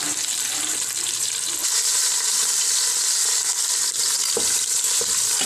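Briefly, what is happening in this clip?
Beef shank pieces searing in hot oil in a metal pot: a steady sizzle, with a few light clicks of metal tongs against the pot as the meat is turned.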